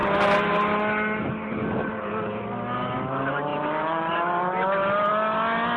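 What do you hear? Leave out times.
Open-wheel single-seater race car engines running hard on a circuit, their pitch climbing through the revs and dropping back at each gear change, over and over.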